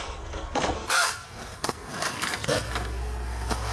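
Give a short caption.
Skateboard on concrete: wheels rolling with a series of sharp clacks as the board strikes the ground.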